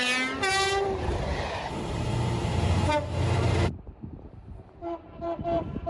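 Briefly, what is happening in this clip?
Horns of several passenger trains sounding as they pass at speed. The blasts range from short repeated toots to longer held notes, and some fall in pitch as the train goes by, over the rumble of the passing train. The sound breaks off abruptly several times as one pass gives way to another.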